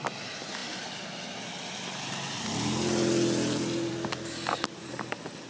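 A vehicle drives past on a wet street: a steady engine hum and tyre hiss swell to their loudest about three seconds in, then fade. Under it runs a steady hiss of rain, with a few sharp ticks.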